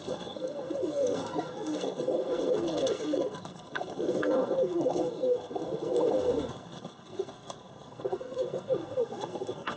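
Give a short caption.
Domestic pigeons cooing repeatedly, low warbling coos following one another through the whole stretch, with a few faint clicks.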